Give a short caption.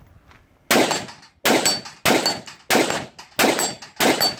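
Competition gunfire.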